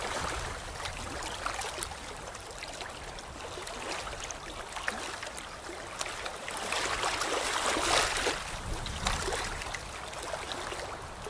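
Small waves washing up a sandy beach: a steady hiss of surf that swells louder about two-thirds of the way through.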